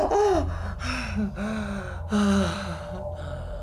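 A man's gasps and strained, breathy vocal sounds in a voice-acted scene, loudest in the first half second and then quieter, broken breaths and low groans, over a faint steady low hum.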